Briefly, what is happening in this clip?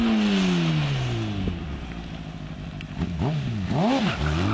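KTM X-Bow's engine revved hard again and again at a standstill, the pitch sweeping up and dropping away, with tyre squeal during a burnout.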